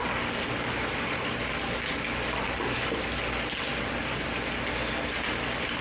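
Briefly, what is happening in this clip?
Mushrooms and chopped vegetables frying in oil in a pan: a steady sizzle with scattered small pops and crackles.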